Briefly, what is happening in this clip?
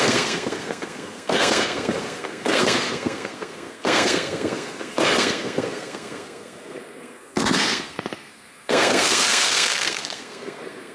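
Keep it Gangsta consumer firework cake firing aerial shots.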